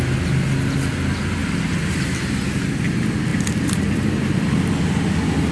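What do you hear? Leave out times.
A steady low mechanical hum, like a motor running nearby, with a few faint clicks.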